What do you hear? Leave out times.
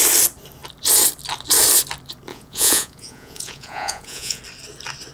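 Ramyeon noodles being slurped.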